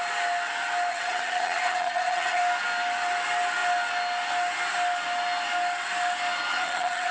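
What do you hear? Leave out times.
Handheld vacuum cleaner motor running steadily with a high whine.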